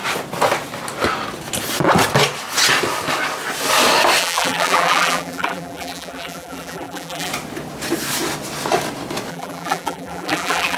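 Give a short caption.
Thin cardboard panels being folded, creased and slid over a tabletop by hand.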